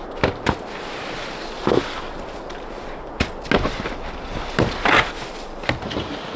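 Shovels digging into deep snow, striking and scraping the buried material beneath: a string of separate sharp thumps and scrapes, roughly one every second.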